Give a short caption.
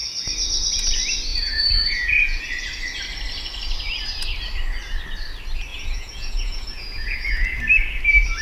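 Several woodland birds chirping and calling at once, with repeated short trills among them.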